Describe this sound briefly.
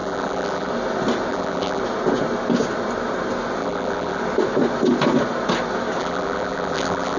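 Steady mechanical hum, like a fan.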